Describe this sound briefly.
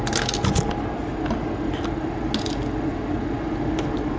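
Scattered light clicks and taps of a laptop motherboard and its plastic casing parts being handled and pressed to make them fit.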